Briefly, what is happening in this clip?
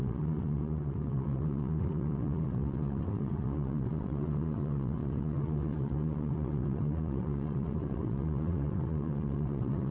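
Steady low drone inside the cabin of an Airbus A350-1000 in flight: engine and airflow noise.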